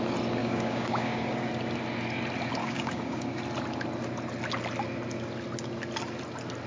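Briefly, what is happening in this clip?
The Rotax 912 flat-four engine and three-blade propeller of a Bush Caddy R-80 floatplane droning steadily in the distance, slowly fading.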